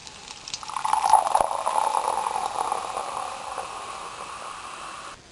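Coffee pouring and gurgling into a cup in a steady stream, stopping abruptly about five seconds in.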